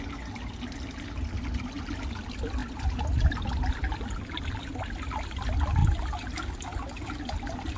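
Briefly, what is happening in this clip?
Running pool water trickling and splashing steadily.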